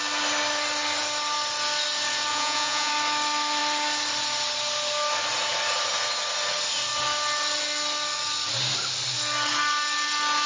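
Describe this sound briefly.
CNC wood lathe carving a turned wooden spindle: a continuous hiss of the cutter working the wood, with a steady motor whine that drops out and returns several times.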